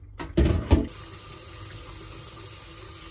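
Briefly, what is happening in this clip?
Water running steadily from a tap into a sink.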